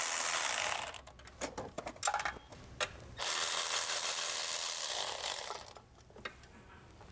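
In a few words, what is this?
power ratchet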